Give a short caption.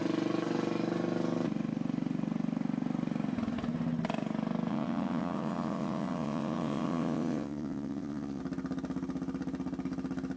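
Riding lawn tractor's engine running through a homemade dual exhaust with four tailpipe tips, just after its first start.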